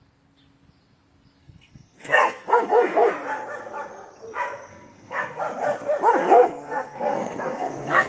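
A dog barking rapidly and repeatedly, mixed with higher yips, beginning about two seconds in after a quiet start.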